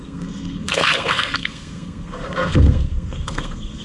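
A short splash of water beside a kayak as a small largemouth bass is let go, followed a couple of seconds later by a low thump against the kayak's plastic hull.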